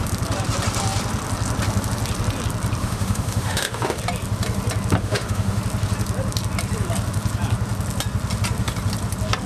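Ramly burger patties sizzling on a steel flat-top griddle, with sharp clicks and scrapes of a metal spatula on the hot plate. A steady, pulsing low engine-like hum runs underneath.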